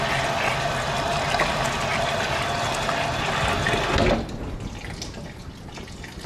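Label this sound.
hose water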